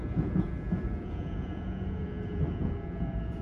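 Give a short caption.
Cabin sound of a Korail Line 1 electric multiple-unit train on the move: a steady rumble of wheels on rail with scattered clicks.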